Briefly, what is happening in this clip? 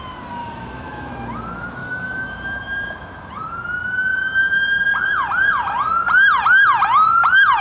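Emergency vehicle sirens on a responding police SUV and fire rescue truck. A wail rises.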